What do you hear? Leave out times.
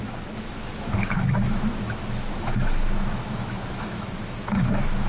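Kayak paddle strokes.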